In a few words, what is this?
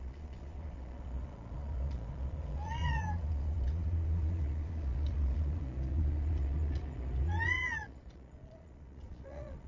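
monkey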